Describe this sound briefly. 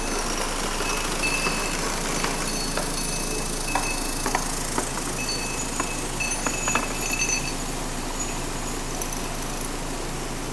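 Giant GB3 vibratory tumbler running, its triangular media churning and rattling in a loud, steady wash over a constant low motor hum. Scattered sharp clicks come from media and steel parts knocking on the separator grate.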